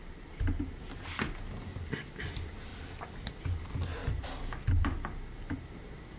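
Scattered soft clicks and low knocks of hands working a computer's mouse and keyboard at a desk, with a louder knock about five seconds in.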